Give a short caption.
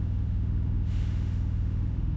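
Kenworth semi truck's diesel engine idling steadily, heard from inside the cab.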